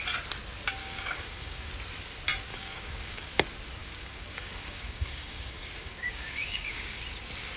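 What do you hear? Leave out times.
Meat and vegetables sizzling on a hot saj, a steady hiss with scattered sharp pops, while songbirds chirp now and then.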